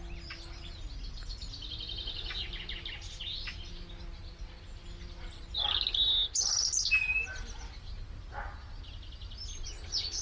spring birds, Barr Lane, Chickerell 1